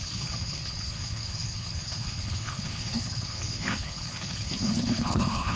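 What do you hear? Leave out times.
Forest ambience with a steady high-pitched insect drone over a low rumble.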